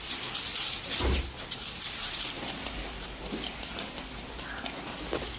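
Grooming scissors snipping through a Bichon Frise's fluffy coat in a quick run of faint, crisp clicks. A soft thump about a second in.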